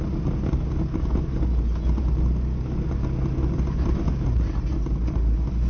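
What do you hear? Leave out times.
ATV engine running at low speed as the quad crawls over a rocky, washed-out trail, its steady low drone rising and falling slightly with the throttle.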